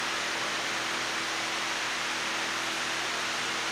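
Steady hiss with a faint low hum underneath: background noise of the hall and recording, with no other event.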